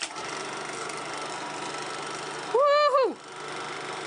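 Eiki 16 mm sound film projector switched on with a click, then its motor and film transport running steadily. A brief loud voice cuts in about three seconds in.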